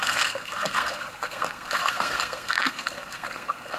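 A dog's paws splashing as it wades through a shallow, rocky stream over the sound of running water, with a sharper splash about three seconds in.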